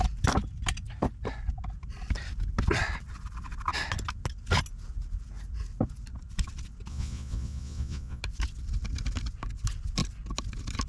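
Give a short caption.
Screwdriver working the screws out of a Holley 2300 two-barrel carburettor and the parts being handled on the bench: scattered metal clicks, knocks and scrapes, irregular throughout.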